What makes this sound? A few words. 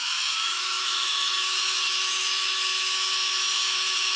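cooling fan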